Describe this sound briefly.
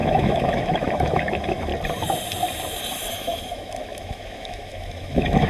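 Scuba diver breathing through a regulator underwater.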